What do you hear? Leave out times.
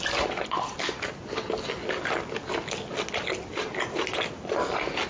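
Close-miked eating: biting, wet chewing and crisp crunching of carne asada, rice, salsa and tortilla chips, in a dense run of small crackles and clicks.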